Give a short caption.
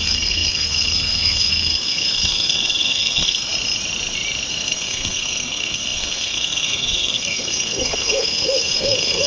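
Night woodland insects chirping in steady rows of repeating pulses.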